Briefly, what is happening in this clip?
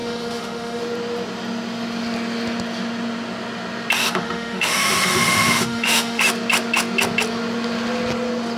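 Cordless drill-driver driving screws into a plastic ceiling-vent diffuser ring.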